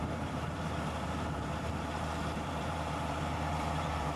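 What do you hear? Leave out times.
Tractor engine running steadily.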